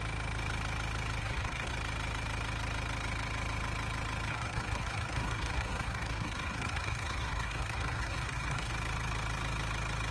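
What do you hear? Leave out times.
Forklift's Perkins diesel engine running steadily at idle right after starting, now that the air drawn in through a loose fuel hose has been bled from the fuel system.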